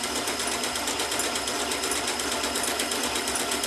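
Janome sewing machine stitching steadily at a reduced speed, sewing a feather stitch to join two fabric edges.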